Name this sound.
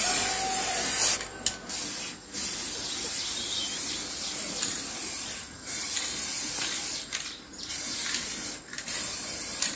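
spray can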